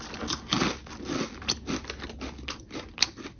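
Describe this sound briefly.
Crunching of Harvest Snaps baked pea crisps: dense crackles that come in several spells with quieter gaps between them.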